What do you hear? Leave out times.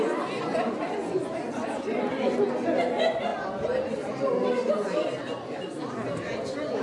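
Many people talking at once in a large hall: overlapping crowd chatter, with no single voice standing out.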